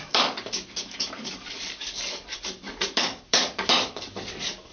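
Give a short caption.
Irregular knocks and clatter of hard wooden pieces being handled and shifted on a workbench.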